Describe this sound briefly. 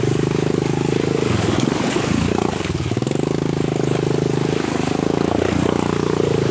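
Small motorcycle engine running under load.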